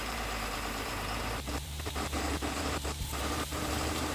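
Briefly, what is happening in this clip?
Sisu Nasu tracked vehicle's engine running steadily as it tows an empty boat trailer through reeds.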